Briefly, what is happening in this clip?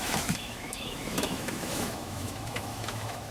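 Scattered clicks and handling knocks.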